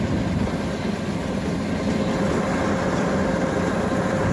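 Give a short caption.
Kubota combine harvester running steadily while its unloading auger empties paddy grain into a tractor trolley: a loud, even engine and machinery noise with a steady whine.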